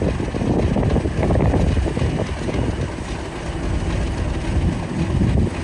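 British Rail Class 50 diesel locomotive with its English Electric 16-cylinder engine running as it creeps forward, with gusts of wind buffeting the microphone.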